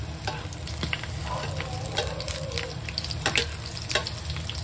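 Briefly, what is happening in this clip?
Eggplant halves frying in hot oil in a non-stick pan, sizzling steadily.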